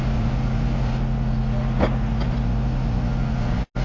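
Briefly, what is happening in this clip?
Steady engine drone with a few sharp knocks or clanks scattered through it.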